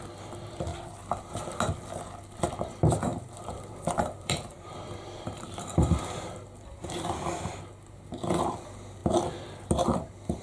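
A fork stirring thick banana bread batter in a glass mixing bowl, with irregular clicks and scrapes of the fork against the glass.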